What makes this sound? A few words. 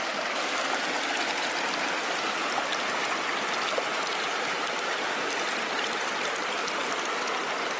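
stream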